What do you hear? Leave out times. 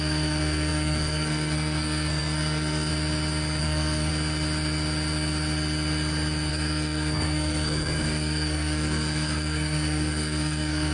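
Steady electrical hum with a stack of overtones, unchanging throughout.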